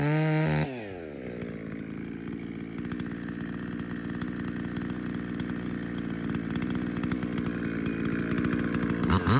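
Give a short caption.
Two-stroke chainsaw bucking a sweet gum log. Long stretches of steady running under load in the cut alternate with revs to full throttle and quick throttle blips between cuts. After each rev the pitch falls back.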